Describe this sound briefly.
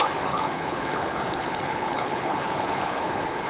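Pork belly sizzling and crackling on a tabletop Korean barbecue grill plate, with a few sharp clicks of metal tongs against the grill. A steady hum runs underneath.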